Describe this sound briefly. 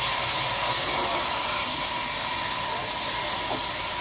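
Band sawmill running steadily, its blade giving a constant high whine over an even hiss as the mill works through a jackfruit log.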